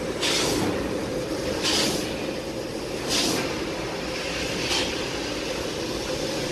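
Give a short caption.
Mitsubishi CNC laser cutting machine cutting 1.6 mm sheet metal.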